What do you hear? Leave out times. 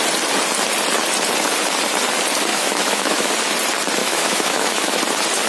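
Heavy rain falling steadily on banana leaves, grass and wet muddy ground, as an even, dense hiss.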